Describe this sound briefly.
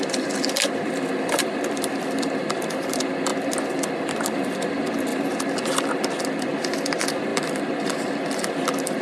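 Photocards being handled and slid into clear plastic binder sleeves: a steady run of light clicks, taps and rustles.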